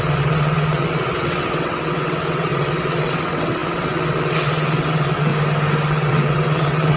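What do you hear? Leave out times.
Steady mechanical hum from a running motor or engine.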